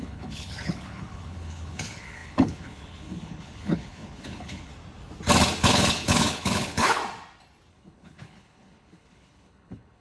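Vacuum brake booster of a Chevrolet Tavera being pulled off the firewall by hand: scattered knocks and clunks, then about two seconds of loud rattling and scraping as it comes free.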